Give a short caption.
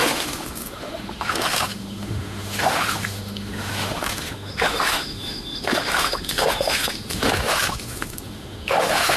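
Water splashing and sloshing as a West Highland White Terrier wades through a shallow stream.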